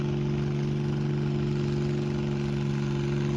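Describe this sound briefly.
John Deere two-cylinder tractor engine labouring under load as it pulls the weight sled, a fast rapid popping.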